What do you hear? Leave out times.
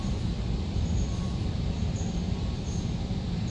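Steady low rumble of room background noise, with faint short high-pitched chirps scattered through it.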